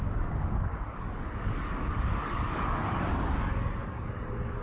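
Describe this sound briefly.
Road traffic: a steady rumble of engines and tyres.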